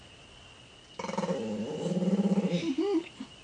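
Chihuahua growling: a steady, pulsing growl of about a second and a half starting a little over half a second in, then a short rising-and-falling sound. The growl is an annoyed warning at being teased.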